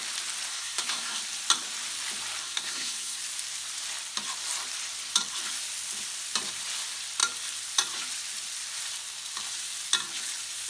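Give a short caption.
Duck pieces in tomato sauce sizzling in a wok as a metal spatula stirs them.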